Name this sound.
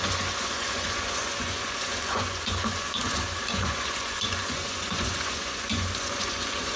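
frying food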